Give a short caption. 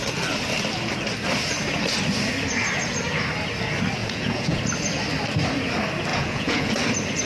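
Sojat and Pateri goats' hooves tapping and scuffing on hard dirt, a scattered handful of light knocks over steady outdoor background noise.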